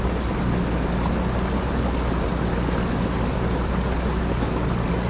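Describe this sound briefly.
Boat's outboard motor running at a steady speed, a low even hum under a hiss of water and wind.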